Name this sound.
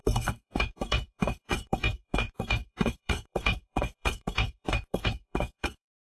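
bricks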